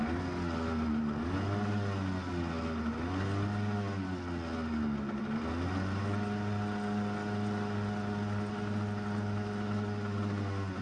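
Yamaha 90 outboard motor running and being revved up and down several times, then held at a steady higher speed for about five seconds before the revs drop back near the end.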